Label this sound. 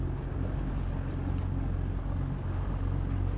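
boat motor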